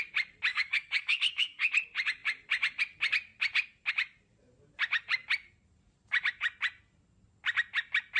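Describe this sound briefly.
Lure recording of an olive-winged bulbul (merbah belukar, called trukan or karuwang by bird keepers) calling.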